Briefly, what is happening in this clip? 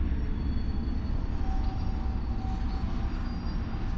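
Fairground ghost-train car running along its rails: a steady low rumble with faint, thin wheel squeals that come and go.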